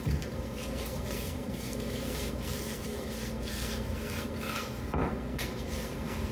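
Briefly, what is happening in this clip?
Chef's knife knocking and scraping on a bamboo cutting board while a mahi-mahi fillet is trimmed.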